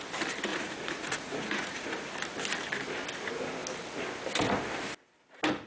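Handling noise from a desktop ID scanner being tilted and turned by hand: light clicks and rubbing, then a louder double knock about four and a half seconds in as it is set down on the table. The sound then cuts out abruptly to silence.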